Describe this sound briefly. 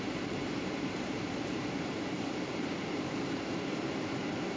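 Steady cabin noise inside a Boeing 737-300 in flight: its CFM56-3 turbofan engines and the rush of air, a constant drone with a steady low hum.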